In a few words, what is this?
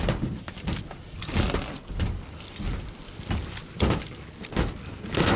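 footsteps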